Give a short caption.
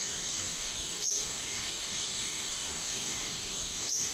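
Forest ambience: a steady high insect drone.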